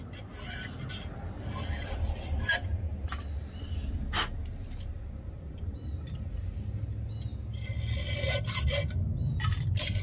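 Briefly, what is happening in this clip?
Flat file being pushed by hand across the cutters of a chainsaw chain to square-file them.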